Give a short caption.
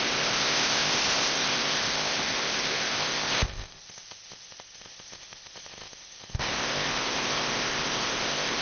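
Steady white-noise static from an SDR receiver's wide-FM demodulator as it is tuned across the FM broadcast band, with no station audio coming through: the fault of no sound on local wide-FM stations.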